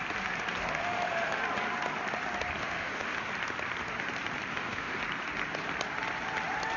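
Theatre audience applauding: dense, steady clapping throughout, with a few faint held tones underneath.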